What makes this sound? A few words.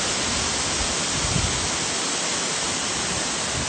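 waterfall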